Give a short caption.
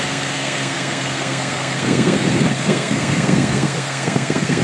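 Heavy diesel engines of Kenworth trucks rumbling at low revs as the trucks drive slowly past one after another.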